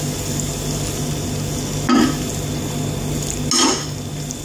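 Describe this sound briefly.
Spoon stirring and scraping through a shredded chicken and vegetable filling in a small non-stick frying pan, with about five sharp scrapes and knocks against the pan at irregular intervals. A steady low hum runs underneath.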